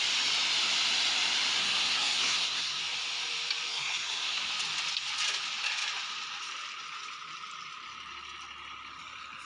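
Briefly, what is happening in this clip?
A tipper truck with its dump body raised, 40 mm crushed stone aggregate sliding out over the tailgate in a steady rushing hiss over the truck's running engine.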